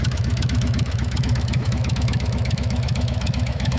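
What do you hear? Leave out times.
Engine of a custom motorized bar stool idling steadily with a rapid pulsing beat.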